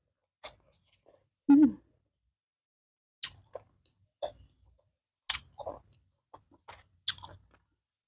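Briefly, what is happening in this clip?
A person chewing fried fish and fried rice.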